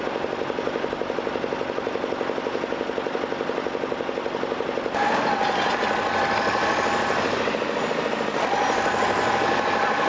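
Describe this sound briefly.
Diesel engines of a crawler tractor and a wheeled tractor running hard under load while stuck in mud.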